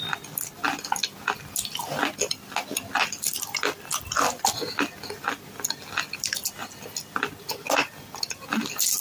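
Close-miked chewing of red shale stone (eating clay): an irregular run of crisp crunches and clicks as the pieces break up in the mouth, the loudest a little past seven seconds in.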